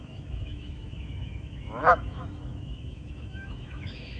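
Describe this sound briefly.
Canada geese honking.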